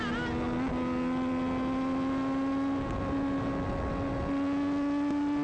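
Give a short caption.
Tuned 190 cc motorcycle engines running at full throttle at high speed, with wind rush.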